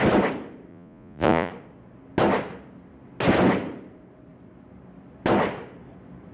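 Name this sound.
rifle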